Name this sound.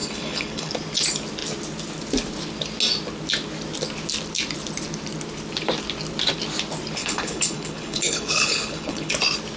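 cutlery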